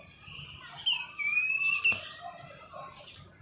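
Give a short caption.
Young junglefowl calling: a run of short, high, falling chirps.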